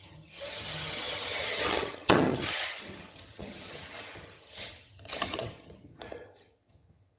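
Hands and a steel tape measure rubbing and scraping over a wooden drawer front, with one sharp knock about two and a half seconds in, then quieter intermittent handling.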